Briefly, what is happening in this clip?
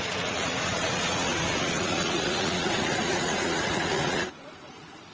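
Water pouring through the opened sluice of a small concrete check dam, a loud steady rush.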